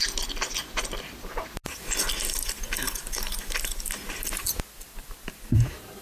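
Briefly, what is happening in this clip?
Close-miked chewing of spicy instant noodles and enoki mushrooms: a dense run of quick wet clicks and smacks.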